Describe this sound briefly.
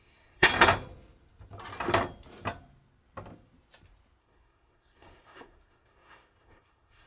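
Steel pipe rails clanking and knocking against the metal frame of a foundry sand bin as a wooden-framed sand riddle is set up on them.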